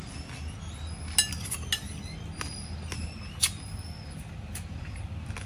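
A metal spoon clinking against a ceramic plate while eating, a dozen or so short, scattered clinks, some with a brief ring, over a steady low hum.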